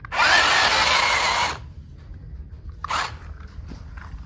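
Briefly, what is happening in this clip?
Toy RC rock crawler's electric motor and gearbox whirring in many short bursts as the throttle is blipped.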